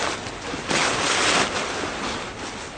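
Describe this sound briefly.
Tent fabric rustling in repeated swells as it is handled, with a few sharp knocks of the tent poles.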